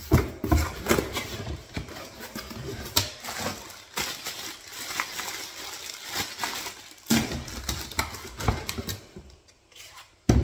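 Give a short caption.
A cardboard box being opened and unpacked by hand: flaps and packaging rustling, with irregular knocks and clicks as the plastic parts of an electric paint sprayer are lifted out and handled.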